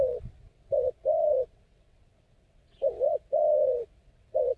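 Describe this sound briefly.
Spotted dove cooing.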